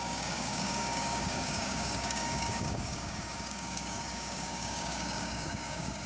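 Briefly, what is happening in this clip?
John Deere 6430 tractor running under load as it pulls a Gaspardo Renata planter across the field, with a steady high whine over the engine.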